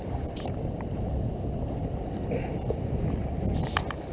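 Steady wind rumble on the microphone over the wash of water against the rocks, with a few faint clicks about a second in and near the end.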